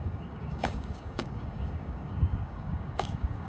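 Three sharp smacks of a softball slapping into leather gloves as it is pitched and thrown back, about half a second in, shortly after, and again near the end.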